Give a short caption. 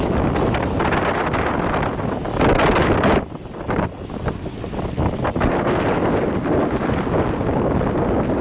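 Wind buffeting the microphone on a sailing boat under way, with water rushing along the hull.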